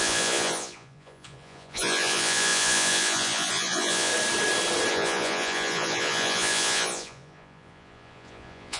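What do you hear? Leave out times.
Dyson Cyclone V10 Animal cordless stick vacuum running over a shaggy carpet: a loud suction hiss with a high motor whine.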